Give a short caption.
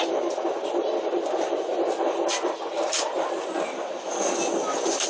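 ADL class diesel multiple unit running along the track, heard from inside the driver's cab: a steady rumble of engine and wheels on rail.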